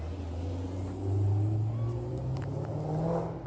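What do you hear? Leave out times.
A motor vehicle accelerating on the street.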